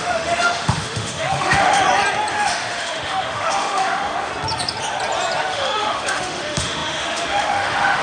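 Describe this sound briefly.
Volleyball game in a large, echoing hall. Players shout and call over constant overlapping voices.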